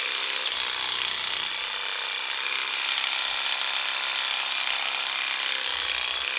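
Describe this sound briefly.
MUSASHI WE-700 corded electric weeding vibrator buzzing steadily as its vibrating fork blade works into the soil around a weed, the pitch sagging briefly several times.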